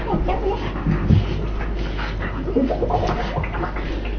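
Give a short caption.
Two bull terriers play-fighting, with short high vocal noises and panting as they wrestle.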